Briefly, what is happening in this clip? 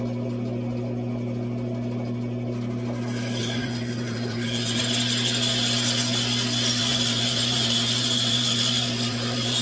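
Bandsaw running with a steady motor hum while its blade cuts through a small block of wood in two passes.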